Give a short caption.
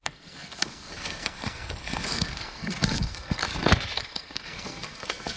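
Leaves and twigs being pushed aside and handled close to the microphone.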